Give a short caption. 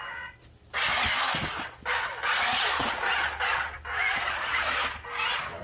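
Small electric drive motors and gearboxes of a 1/16 scale six-wheel-drive RC truck whining in repeated stop-start bursts as it is driven hard and spun with tank-style steering, tyres scrubbing on the rug.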